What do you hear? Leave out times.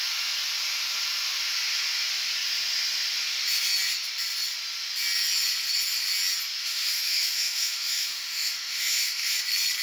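Electric angle grinder with a cutting disc running against sheet steel: a steady motor whine under a harsh, hissing grind.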